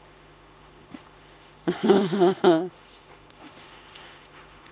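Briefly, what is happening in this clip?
A dog whining.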